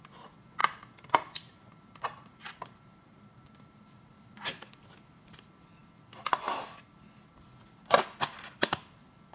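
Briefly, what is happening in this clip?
Scattered clicks and knocks of plastic microwave containers and lids, and a silicone basting brush, being handled on a desk.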